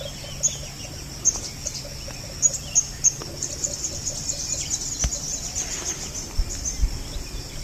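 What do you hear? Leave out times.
Insects chirping high and continuously.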